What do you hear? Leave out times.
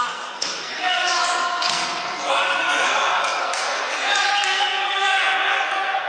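Futsal play in an echoing sports hall: the ball thuds off players' feet and the wooden floor.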